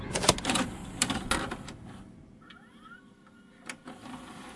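Irregular mechanical clicks and clunks of a VCR loading and starting a videotape, several in the first second and a half, then sparser. A faint short rising whir comes about three seconds in.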